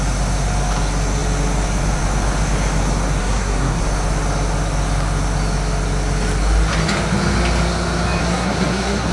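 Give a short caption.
Diesel engine of a hydraulic excavator running steadily as it digs.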